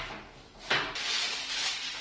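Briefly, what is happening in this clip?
A few sharp knocks and clatters.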